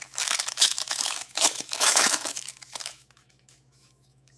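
Foil trading-card pack wrapper being torn open and crinkled, a dense crackling rustle lasting about three seconds.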